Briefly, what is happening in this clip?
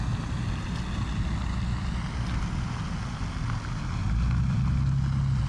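Wind buffeting the microphone.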